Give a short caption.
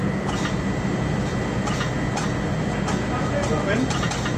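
Steady machine noise with a constant high whine, over which come short irregular scraping strokes as old padding is scraped by hand off the perforated steel plate of a garment-pressing machine's buck.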